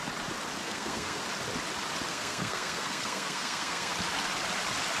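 Flowing water rushing steadily, a constant even hiss.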